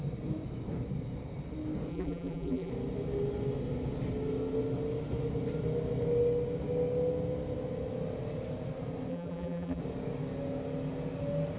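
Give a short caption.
Kawasaki Nippon Sharyo C751B metro train heard from inside the car as it accelerates.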